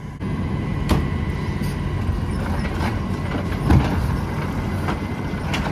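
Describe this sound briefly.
Peterbilt 320 automated side-loader garbage truck running at the curb.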